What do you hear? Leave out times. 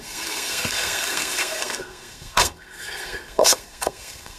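Drywall knife spreading and smoothing a wet coat of joint compound over a taped seam: soft scraping strokes broken by a dozen or so sharp clicks and taps.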